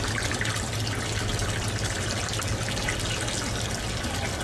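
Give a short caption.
Water trickling and lapping at the water's edge, with a steady low hum underneath.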